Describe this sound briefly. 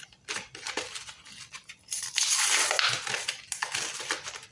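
Plastic battery blister packaging being handled and torn open: scattered small clicks and crinkles.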